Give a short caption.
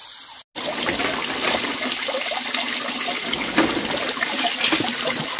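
Water trickling and splashing.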